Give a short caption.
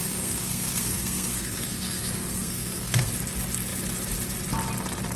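Eggplant slices in a red sauce sizzling in a nonstick frying pan, a steady hiss.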